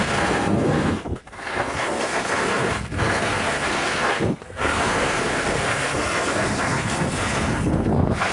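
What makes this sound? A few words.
wind noise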